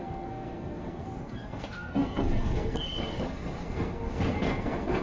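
Train wheels running over points as the train crosses from one track to another, heard from inside the train. Steady running noise turns louder about two seconds in, with a series of heavy clunks and a few brief squeals of the wheels through the turnout.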